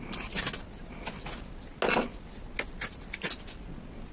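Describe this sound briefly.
Hand-held carving chisel paring a linden wood block: a run of short, irregular slicing and scraping cuts.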